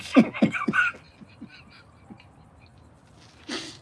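Brief laughter from men in a small van cabin, quick short bursts for about a second, then a quiet stretch with a few faint clicks of spoons against soup bowls and a short breathy exhale near the end.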